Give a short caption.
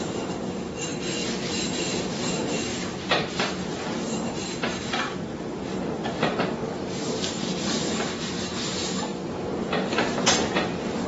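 A cloth wiping and rubbing along the metal barrel shroud, air tube and scope of a PCP air rifle: faint, scratchy rubbing, with a few light knocks from handling the gun.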